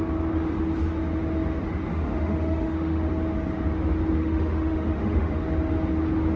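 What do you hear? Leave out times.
Inside a car of an E231-1000 series electric train, fitted with its original Hitachi IGBT-VVVF traction equipment, running at speed.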